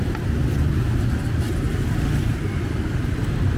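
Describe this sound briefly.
Steady low rumble of passing street traffic, with a few faint clicks.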